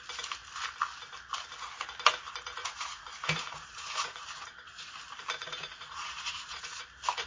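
Twine scraping and rustling against a flower pot as fingers tuck the loose end under the wraps, with a few small knocks and clicks as the pot is handled.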